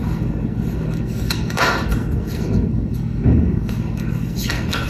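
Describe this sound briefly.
A deck of tarot cards being shuffled by hand, giving a few soft, scattered card clicks.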